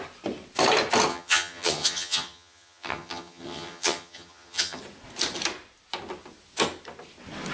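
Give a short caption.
Irregular clicks, knocks and rattles of PEX pipe and fittings being handled and fitted.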